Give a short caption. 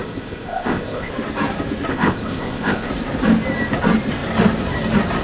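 Isle of Man Railway steam locomotive Kissack, a Beyer Peacock 2-4-0 tank engine, hissing steam and working its train slowly past. Its exhaust beats and occasional sharp clanks grow louder as it draws near.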